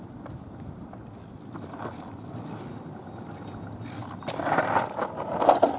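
Skateboard wheels rolling on rough asphalt, a steady rumble that turns louder and rougher, with scraping and clacks, about four and a half seconds in.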